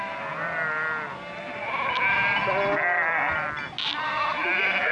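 A large flock of sheep bleating, many calls overlapping, loudest about three seconds in and again after five seconds.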